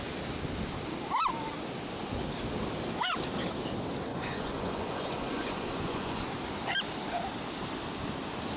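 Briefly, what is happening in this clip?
Dogs giving short, high-pitched barks and yips at irregular intervals, about a dozen in all.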